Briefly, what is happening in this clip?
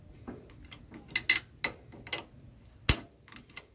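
Metal spanner clicking and clinking against a bicycle pedal's spindle and crank as the pedal is tightened on by hand. The clicks come irregularly.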